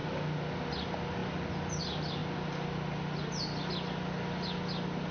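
Birds chirping, with quick high chirps falling in pitch repeated every second or so, over a steady low hum.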